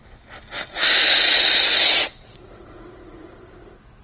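A long drag drawn through a vape atomizer on an RX200 mod, freshly wicked and built at 0.54 ohm: one loud, airy hiss lasting just over a second, starting about a second in. After it comes only faint breath.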